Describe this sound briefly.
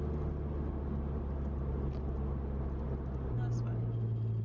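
Turbocharged VW Golf GTI four-cylinder engine heard from inside the cabin while driving.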